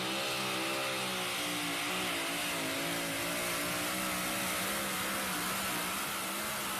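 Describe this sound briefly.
Supercharged engine of a pulling tractor running at full throttle under load.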